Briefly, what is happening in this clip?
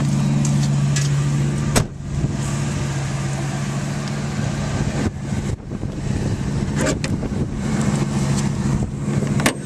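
1999 Ford F-350's Triton 6.8-litre V10 idling steadily, a low even hum. It is heard first from the cab.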